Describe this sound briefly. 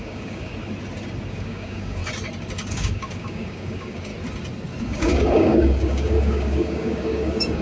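Vehicle engine and road noise heard from inside the cab.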